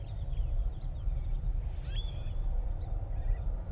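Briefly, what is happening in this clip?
Scattered calls and quick chirps from desert birds over a steady low rumble.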